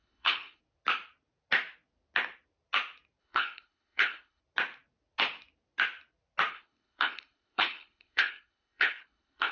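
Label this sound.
wooden spoons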